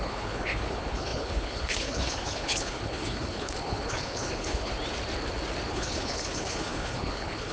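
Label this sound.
cow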